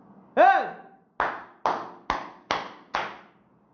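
A woman's single loud exclamation, its pitch rising then falling, followed by five sharp hand claps about half a second apart, clapped in shock.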